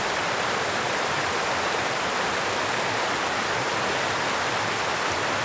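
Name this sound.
creek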